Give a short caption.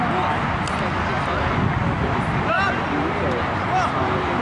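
Indistinct voices of players and onlookers calling and chattering across a playing field, over steady background noise, with a couple of short clicks.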